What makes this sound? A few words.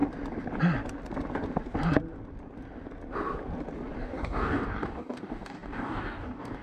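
breathing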